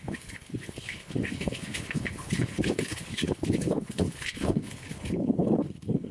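Hands squeezing and rubbing a wet spice paste into raw pork ribs in a metal pan, giving an irregular run of squelches and small slaps.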